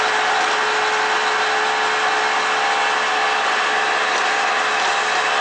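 Radio-controlled Hymer motorhome model running: a steady, unbroken mechanical hum with a constant tone and no change in pitch.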